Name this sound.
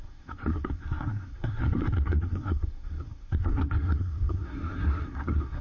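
microphone noise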